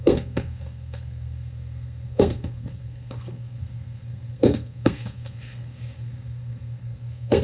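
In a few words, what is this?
marker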